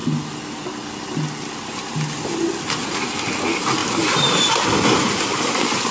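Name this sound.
excavator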